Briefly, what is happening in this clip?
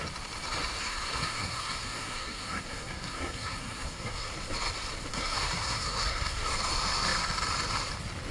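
Skis sliding and scraping on groomed snow.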